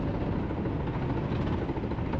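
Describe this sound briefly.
Sodi rental kart's four-stroke engine running hard under race load, heard onboard, with other karts' engines close by.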